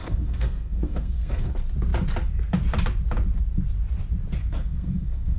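Footsteps and handling noise from a hand-held camera being carried, with a steady low rumble and a string of irregular knocks and clicks.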